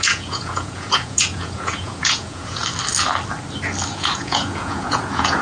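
Chewing a mouthful of corn on the cob, with scattered sharp crunchy clicks. The loudest click comes about three seconds in.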